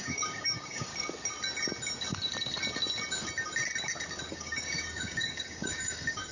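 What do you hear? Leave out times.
A pack of beagles questing through woodland: hound voices over a steady high ringing like small bells, with scattered sharp cracks of twigs and footfalls.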